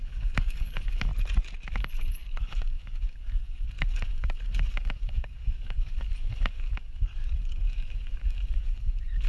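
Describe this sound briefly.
Mountain bike riding fast down a dirt trail: wind buffets the microphone with a constant low rumble over tyre noise, and the bike gives frequent clattering knocks and rattles over bumps.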